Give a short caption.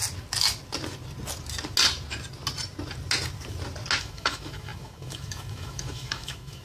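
Metal spoons and forks clinking and scraping on a plate in sharp, irregular clicks, with quieter chewing of fried instant noodles in between.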